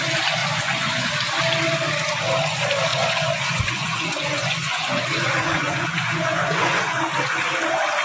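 A steady rushing hiss with no sudden sounds.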